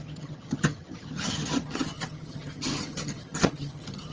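Cardboard shipping box being handled to open it: short scrapes and rustles of cardboard, with a sharp click about a second in.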